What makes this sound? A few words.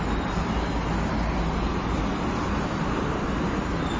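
ambient noise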